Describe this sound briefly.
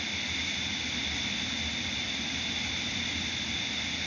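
Steady in-flight noise of a magniX magni500 electric-powered DHC-2 Beaver floatplane heard from under its wing: propeller and airflow rush, with a low hum and two steady high-pitched whines that hold unchanged throughout.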